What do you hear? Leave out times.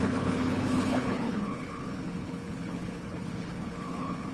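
Caterpillar excavator's diesel engine running.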